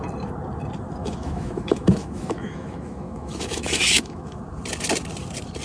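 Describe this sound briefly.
Plastic picnic cooler lid opened.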